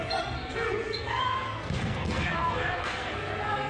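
Sneakers squeaking on a hardwood gym floor as dodgeball players sprint off the line in the opening rush, with voices in the hall and a sharp knock just before two seconds in.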